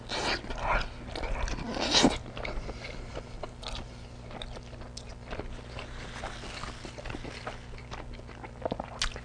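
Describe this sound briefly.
A person biting into and chewing a slice of soft, not-crispy deep-dish pizza with stretchy melted cheese, close to the microphone.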